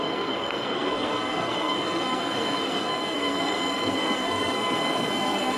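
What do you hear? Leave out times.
Keisei AE-series electric train braking into a station.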